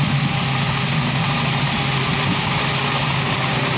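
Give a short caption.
CAT D3 Next Gen dozer's diesel engine working as it pushes and backs up.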